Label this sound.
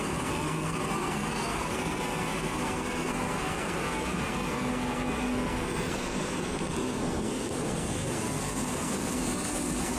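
metro train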